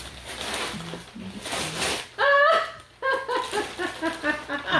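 Wrapping paper crinkling as a gift is unwrapped, then, about halfway through, women break into loud laughter that runs on in quick peals.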